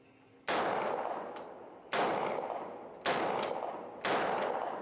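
Caracal CMP9 9mm straight-blowback submachine gun firing four single aimed shots about a second apart, each shot ringing out in the reverberant indoor range.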